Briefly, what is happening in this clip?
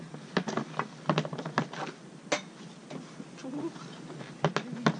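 Sharp, irregular clacks of ice-hockey sticks and pucks on a plastic shooting pad, with pucks being shot at the goal.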